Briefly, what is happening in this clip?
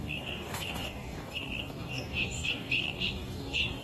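Parrots calling, a nearly continuous run of quick repeated chattering notes, over a faint low background rumble.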